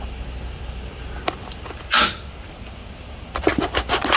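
Revox B77 reel-to-reel tape deck being switched on: one sharp loud click about two seconds in, then a quick run of lighter clicks near the end, after which a faint low steady hum sets in.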